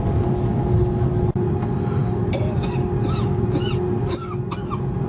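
Steady cabin hum of an Airbus A330-300 on the ground, with a couple of steady tones in it. From about halfway, short high squeaky sounds come several times over the hum.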